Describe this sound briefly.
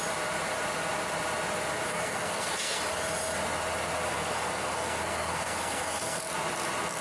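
Steady mechanical whirr with a constant tone from a running skin vacuum packing machine.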